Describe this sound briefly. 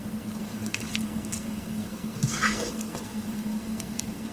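A serving spoon scrapes and knocks as thick meat curry is dished out into a glass bowl, in a scatter of separate clinks and scrapes. Under them runs a faint sizzle and a steady low hum.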